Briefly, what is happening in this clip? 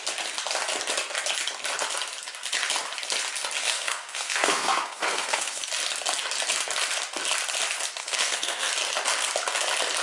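Clear plastic packaging bag crinkling and crackling as it is handled and pulled open around a speedcube, with a small cardboard box being handled.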